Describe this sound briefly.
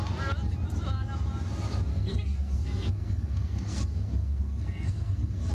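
A steady low rumble runs throughout.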